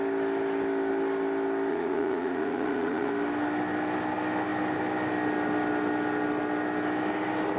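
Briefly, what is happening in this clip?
Motorboat engine running steadily at speed under the load of towing a water skier, its pitch stepping slightly a few times.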